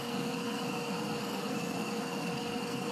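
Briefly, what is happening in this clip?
Coltri MCH5-CNG home natural gas compressor running steadily, compressing gas during a fill toward its rated 3600 psi: an even mechanical hum with a few steady tones over a hiss.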